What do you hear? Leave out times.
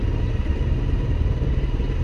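Motorcycle engine running steadily while riding, over a continuous low rumble.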